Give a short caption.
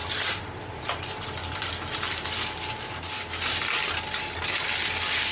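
Aluminium foil crinkling and rustling in irregular crackles as hands roll it tightly around a soft sheet of sweet dough and peel it back, over a low steady hum.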